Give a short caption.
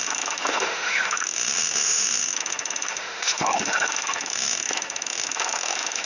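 Fishing reel being cranked to retrieve a lure: fast, fine clicking from the reel in spells, with short pauses between them.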